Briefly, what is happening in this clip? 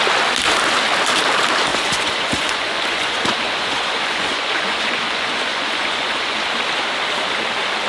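A small river flowing, a steady rushing throughout.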